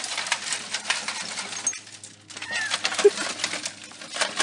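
Shattered screen glass of an old GE CRT television clinking and tinkling as shards fall and are knocked about, a rapid irregular run of sharp little clicks with a short lull about two seconds in.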